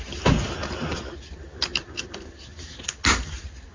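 Steel pliers clicking and tapping against a small metal pocketknife as they take hold of it to pull out a pin: a few light ticks, with one sharp click about three seconds in.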